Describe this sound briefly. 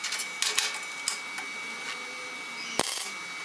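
Self-shielded flux-cored wire arc (ESAB Coreshield 15, 0.8 mm, on an ESAB HandyArc 160i) crackling and spattering as short stitch welds are laid on thin 1.2 mm steel tube.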